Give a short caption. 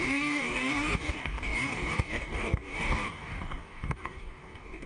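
Dirt bike engine being ridden hard, revving up and easing off again and again so its pitch keeps rising and falling, with scattered sharp knocks.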